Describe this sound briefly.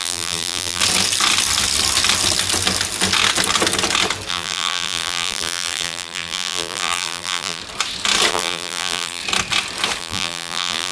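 The drivetrain of an XDS Knight 700 mountain bike, cranked by hand on a stand: the chain runs over the chainrings, cassette and rear derailleur with dense, irregular clicking and rattling, and the rear hub ticks.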